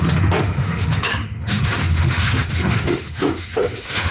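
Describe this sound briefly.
Concrete mixer engine running with a steady low drone, with scattered short knocks and scrapes from work on the freshly poured concrete slab.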